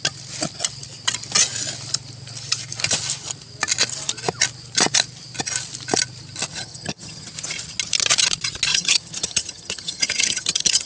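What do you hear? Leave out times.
Close-up digging in dry soil and leaf litter around the roots of a tree stump, the stump being dug out for bonsai material: irregular scraping, crackling and small knocks.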